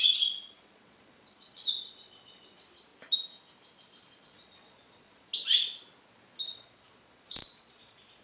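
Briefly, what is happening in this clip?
Caged goldfinch hybrid singing.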